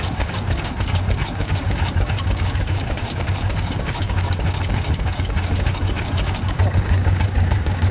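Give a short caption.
Vintage stationary engines running at idle, a quick steady ticking beat of their firing and valve gear over a low hum.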